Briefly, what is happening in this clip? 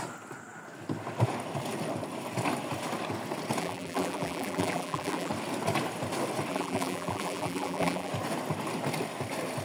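Electrolux top-loading washing machine drum turning with water inside: water sloshing and splashing steadily inside the drum during a cleaning run.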